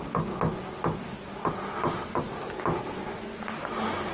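A pen tip knocking against the glass of an interactive touchscreen whiteboard while writing words: about a dozen sharp, irregular taps, clustered in the first second and thinning out towards the end.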